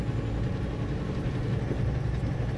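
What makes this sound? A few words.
truck engine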